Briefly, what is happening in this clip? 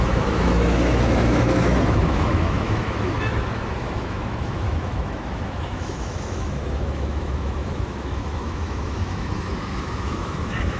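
City street traffic: cars and vans passing on a road with a steady low engine and tyre rumble.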